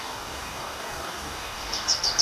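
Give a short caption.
A bird calling: a few faint high chirps early.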